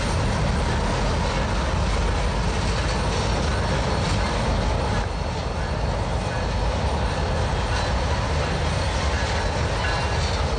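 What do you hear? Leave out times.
CSX freight train's cars rolling past steadily on the rails, a continuous loud wheel-and-rail rumble.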